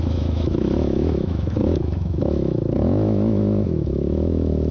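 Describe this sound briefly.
Small off-road vehicle engine running along a dirt trail, its pitch rising and falling with the throttle, with rattling over the rough ground.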